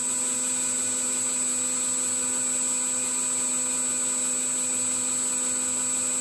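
Small metal lathe running steadily, with a constant motor hum and whine, while a flat-topped tool turns down the outside diameter of a brass chronometer wheel to remove its damaged teeth. The sound cuts off sharply near the end.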